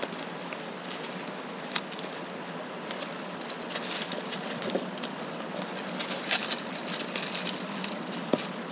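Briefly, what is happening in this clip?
Tissue paper rustling and crinkling in short irregular bursts as it is folded and cut with scissors.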